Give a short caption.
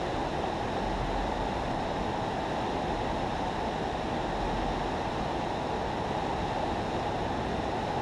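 Steady rush of river water pouring through a spillway, an even roar that stays at one level.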